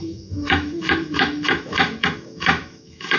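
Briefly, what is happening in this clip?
Kitchen knife chopping small red onion on a wooden cutting board.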